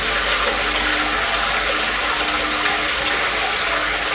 Water resonating in the pond's outlet pipe, Údolní, Praha, Czechia - Water resonance in the pond's outlet pipe
The stream runs out of this pond into an underground pipe that takes it beneath the town to the river Vltava. The water flow resonates in the pipe giving this pitched metallic quality. Individual car can be heard passing by on the road nearby.